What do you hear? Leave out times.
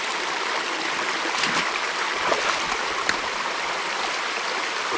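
Creek water running steadily past the drained beaver dam, with a few scattered light clicks and knocks.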